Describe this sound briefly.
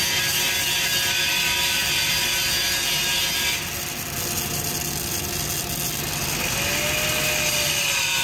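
Dual-torch automatic pulsed MIG (PGMAW) welding on 16-inch steel pipe.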